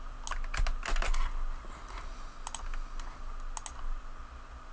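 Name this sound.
computer keyboard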